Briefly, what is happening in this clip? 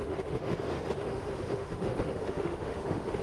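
Steady wind rush and road noise from a motorcycle ride at highway speed, buffeting the microphone, with a constant low drone underneath.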